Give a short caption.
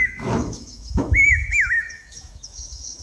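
Common hawk-cuckoo (brainfever bird) calling.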